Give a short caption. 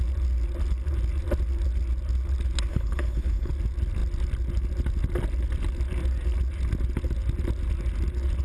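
Steady rumbling wind buffet and ride noise from a bike moving over a grassy forest track, with scattered short knocks and rattles from bumps.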